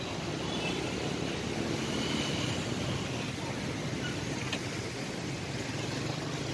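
Steady street noise of motor scooter engines running in traffic.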